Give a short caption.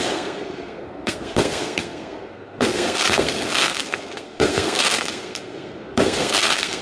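Aerial fireworks bursting one after another.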